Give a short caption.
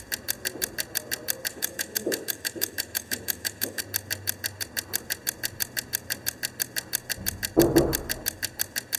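Wrangler Blue Bell wind-up egg timer running down.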